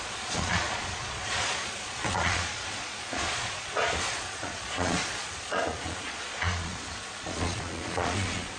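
Chicken and potato pieces frying in a stainless steel pan, sizzling steadily while a wooden spoon stirs them, scraping and knocking against the pan about once a second.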